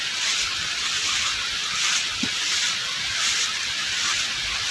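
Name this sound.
hiss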